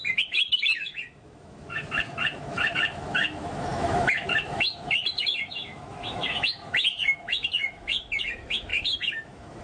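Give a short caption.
Young red-whiskered bulbul singing: short, bright, chattering phrases one after another with brief pauses between them.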